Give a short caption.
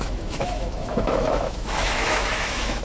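Coarse sand being scooped and spread by hand over the soil in a large plant pot: scattered gritty scrapes and crackles.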